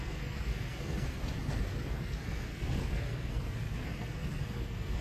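A bus's engine and road noise, heard from inside the driver's cab while it drives: a steady low rumble with a few light rattles about one and a half seconds in.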